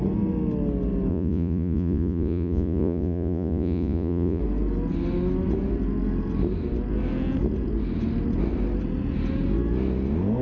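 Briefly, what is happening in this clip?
Suzuki GSX-R 750's inline-four engine heard from the rider's seat, revving up and down a few times as the bike pulls away.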